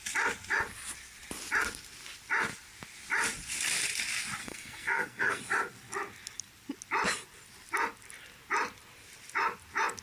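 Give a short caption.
Pyrenean Mountain Dog barking in a quick, irregular run of about twenty short, sharp barks.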